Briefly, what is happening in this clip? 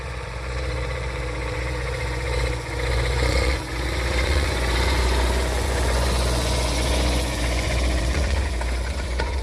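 An MTZ tractor's diesel engine running steadily under load while pulling a disc harrow through stubble.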